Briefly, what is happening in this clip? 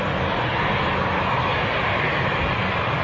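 Embraer regional jet's turbofan engines running at taxi power, a steady rumble and hiss.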